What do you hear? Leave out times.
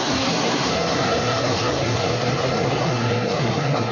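Airbus H225M Caracal twin-turbine helicopter flying close past: loud, steady rotor and engine noise with a high turbine whine that slowly shifts in pitch as it goes by.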